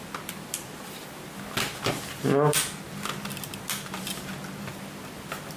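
Plastic case of a netbook being handled, turned over and pressed on: a few sharp clicks and knocks, the sharpest about three and a half seconds in.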